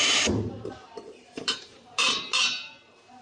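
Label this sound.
hand mixer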